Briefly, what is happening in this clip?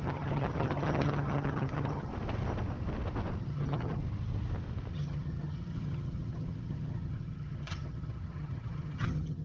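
Honda Shadow V-twin cruiser engine running steadily on the move.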